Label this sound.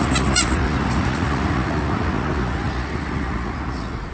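cockatiel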